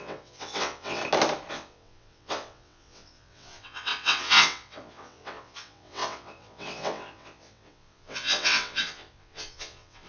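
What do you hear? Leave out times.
Steel bolts clinking and rattling in irregular bursts as they are handled and dropped into their holes in a Honda K-series transmission's aluminium case.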